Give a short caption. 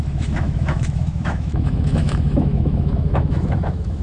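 Chevrolet Silverado ZR2 pickup crawling slowly over a rocky trail: a steady low engine rumble, with irregular crunches and knocks from rocks and dry leaves underfoot and under the tyres.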